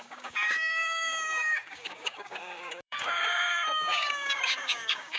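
Domestic roosters crowing twice, one crow about half a second in and a longer one from just past the middle, with hens clucking in between.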